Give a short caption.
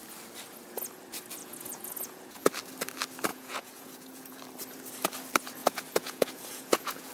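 Grass clumps being torn out of the soil by hand.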